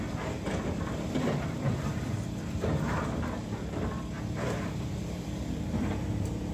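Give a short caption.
Hitachi Zaxis 130 excavator's diesel engine running steadily under load while its bucket digs and drops broken concrete rubble.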